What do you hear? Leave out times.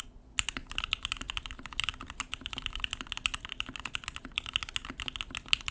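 Fast, continuous typing on a custom 60% mechanical keyboard: a KBDfans Tofu case with an o-ring gummy-mounted aluminium plate, lubed Gateron Black Ink V2 linear switches, PBT keycaps and a DSA spacebar, the case filled with shelf-liner foam to damp the typical Tofu hollowness.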